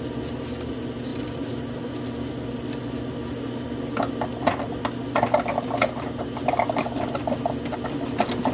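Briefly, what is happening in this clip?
Brussels sprouts dropped by hand into a plastic food-processor bowl, knocking and rattling in several bursts of handling, with the rustle of their mesh bag, over a steady low hum.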